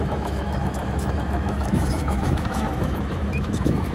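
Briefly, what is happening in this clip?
Komatsu D31PX crawler bulldozer's diesel engine running steadily.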